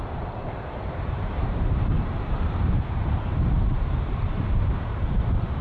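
Jet airliner engines running loudly: a deep, fluttering rumble with a hiss above it.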